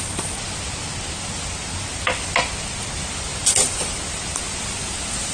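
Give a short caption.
Dry wooden sticks knocking and cracking as they are handled: about seven sharp cracks in small clusters.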